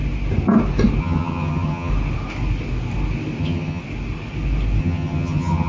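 Silicone spatula and hand working a wet marinade over whole fish in a glass bowl: mostly quiet, with two light knocks against the bowl less than a second apart, about a second in.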